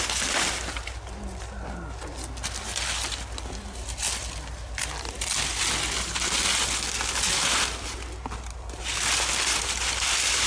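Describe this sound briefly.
Dry, flattened silage corn stalks and leaves crackling and rustling in irregular bursts as they are grabbed, bent and pulled by hand.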